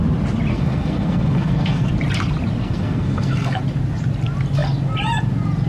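Water splashing and trickling in a steel basin as hands wash a baby macaque, over a steady low hum. About five seconds in, a short animal call is heard.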